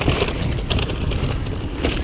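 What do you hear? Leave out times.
Vitus mountain bike riding a dirt trail: wind rumbling on the camera microphone over the hum of tyres on dirt, with frequent small clicks and rattles from the bike over bumps.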